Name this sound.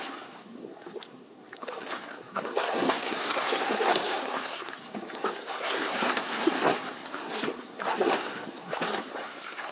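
water splashing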